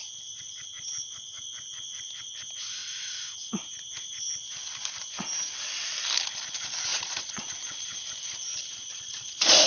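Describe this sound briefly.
Steady night chorus of insects: a continuous high-pitched drone at two pitches with a fast pulsing beneath it, and a few short spoken words.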